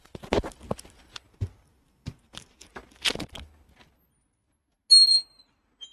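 Irregular knocks and clicks for about four seconds. Then, after a pause, a short, loud high-pitched chirp about four and a half seconds in, followed by a fainter, lower chirp a second later.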